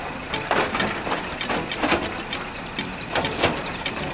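Toy remote-control excavator working: its small geared motors grind in short, uneven spurts as the arm and bucket move, with clicking and scraping in the sand several times a second.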